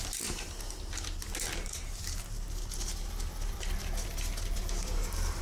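Ratchet and 8 mm socket clicking in scattered short bursts as the bolts of a dirt bike's oil filter cover are loosened, over a steady low hum.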